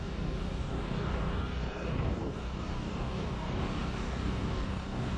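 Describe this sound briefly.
Bajaj Pulsar NS200 motorcycle riding along at a steady speed: heavy wind noise on the microphone over the steady low drone of its single-cylinder engine.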